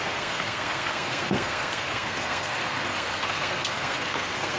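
Steady rain hiss, with one sharp click about one and a half seconds in.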